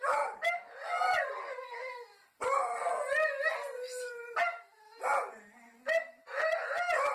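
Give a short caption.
Two Petit Basset Griffon Vendéens howling together in long, wavering cries, in several bouts with short breaks between.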